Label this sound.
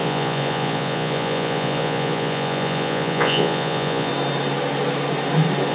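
fan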